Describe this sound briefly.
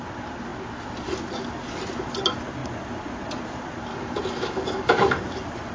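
Light metallic clicks and clinks from hands working on a band saw's blade and blade guide.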